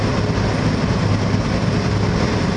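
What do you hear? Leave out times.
An asphalt milling machine cutting the road surface: a heavy diesel engine runs under load with a steady low hum, under the dense, even grinding of the cutting drum and conveyor carrying the millings.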